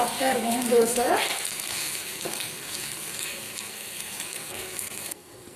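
Adai dosa batter sizzling on a hot nonstick tawa, a steady frying hiss. A few short pitched sounds come near the start, and the sizzle cuts off abruptly about five seconds in.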